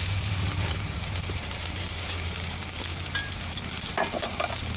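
Beef tongue and pork offal sizzling on a wire yakiniku grill, a steady hiss with a faint low hum underneath. A brief voice sound comes about four seconds in.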